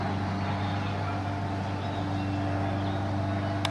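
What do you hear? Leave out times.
A steady low mechanical hum over a constant background rumble, with a couple of faint clicks.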